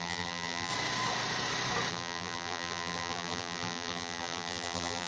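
Tram crossing an intersection: a steady rolling hiss and rumble with a faint high whine.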